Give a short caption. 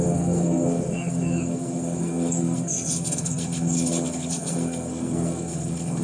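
Ruby-throated hummingbirds hovering at feeders.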